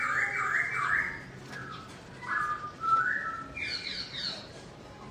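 Black-throated laughingthrush singing: loud whistled phrases of quick up-and-down notes, then shorter phrases and a higher, faster run about three and a half seconds in.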